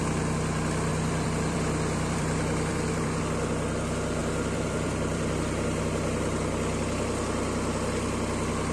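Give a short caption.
Farm tractor's diesel engine running steadily while driving, heard from the driver's seat.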